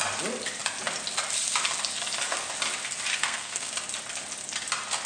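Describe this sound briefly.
Sea bream fillets frying skin-side down in hot olive oil in a frying pan: a steady sizzle with dense crackling as the skin crisps.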